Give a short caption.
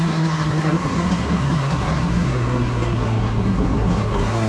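Carbureted four-cylinder engine of a Chevrolet Caravan race car, heard from inside the car, running hard at racing speed. Its revs climb and fall.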